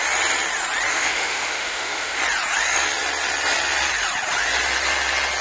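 Corded Power Action rotary hammer drill running free, its motor whine rising and dipping a few times as the trigger is squeezed and eased. It is powered from a 1500 W inverter and runs up to speed without strain.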